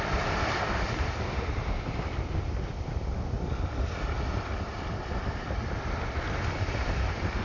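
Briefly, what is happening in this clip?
Ocean surf breaking and washing up a sandy beach.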